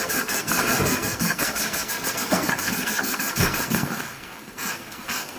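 Felt-tip marker scribbling on paper in quick back-and-forth colouring strokes, several a second, fading out near the end.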